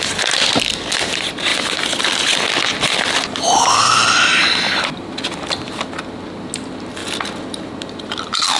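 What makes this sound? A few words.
crackers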